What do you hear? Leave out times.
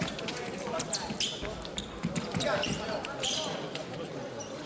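Sabre bout in a large sports hall: voices and shouts echoing through the hall, with sharp clicks and knocks from fencers' footwork on the piste and blade contact throughout.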